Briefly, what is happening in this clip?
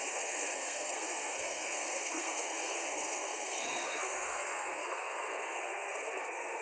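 Small waterfall cascades and a stream running over limestone rocks: a steady, even rush of water.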